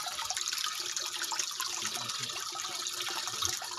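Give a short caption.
Water running steadily into a pond tank, a continuous pouring sound that does not change.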